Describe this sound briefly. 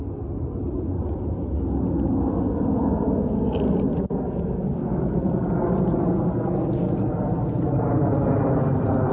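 Jet noise from a LATAM Boeing 767-300ER's twin turbofan engines as the airliner climbs overhead, a steady rumble growing louder.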